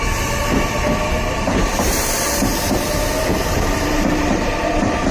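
Meitetsu electric train passing through the station's level crossing, its wheels clacking in uneven pairs over rail joints, under a steady hum of tones.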